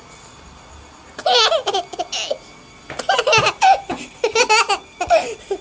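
A baby laughing in four short bursts of giggles, starting about one and a half seconds in.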